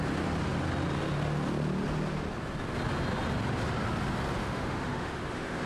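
Steady street traffic: a low rumble of passing vehicles, with one engine's hum strongest in the first two seconds or so.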